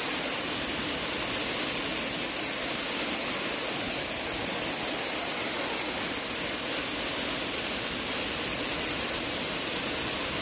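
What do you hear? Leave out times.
Three small jet engines on a go-kart running hard: a loud, steady rush with several high turbine whines gliding up and down as the throttle changes.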